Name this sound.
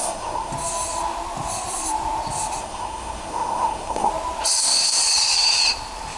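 stylus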